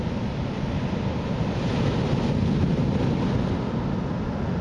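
Typhoon swell breaking on the beach: a steady rush of surf that swells to a louder crash about two seconds in, then eases back.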